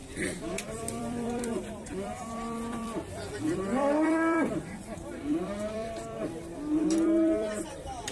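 Young cattle mooing one call after another, almost without a break, several animals overlapping. The loudest call, about three and a half seconds in, rises higher in pitch than the rest.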